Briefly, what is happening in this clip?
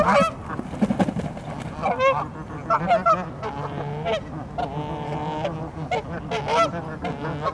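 Canada geese honking in a squabble within the flock, one goose displaying with spread wings. Short honks come one after another.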